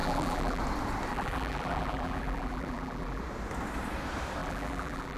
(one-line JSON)
{"title": "Blvd. Mariano Escobedo Ote., León Moderno, León, Gto., Mexico - Tráfico en el bulevar Mariano Escobedo.", "date": "2021-12-13 17:25:00", "description": "Traffic on Mariano Escobedo Boulevard.\nI made this recording on December 13th, 2021, at 5:25 p.m.\nI used a Tascam DR-05X with its built-in microphones and a Tascam WS-11 windshield.\nOriginal Recording:\nType: Stereo\nEsta grabación la hice el 13 de diciembre 2021 a las 17:25 horas.", "latitude": "21.11", "longitude": "-101.67", "altitude": "1794", "timezone": "America/Mexico_City"}